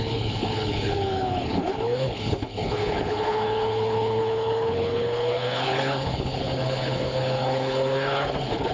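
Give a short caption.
Mazda 787B's four-rotor R26B Wankel rotary engine at racing speed, heard on board: a high, buzzing note climbing through each gear and dropping sharply at every shift, falling away a few times as the car slows and changes down.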